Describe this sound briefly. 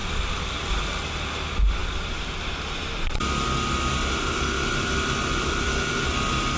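Steady drone of engines running with a high, wavering whine, from the fire trucks pumping water through the hoses.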